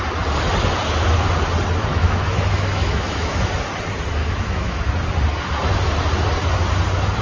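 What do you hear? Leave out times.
Small waves washing onto a sandy beach. Under them.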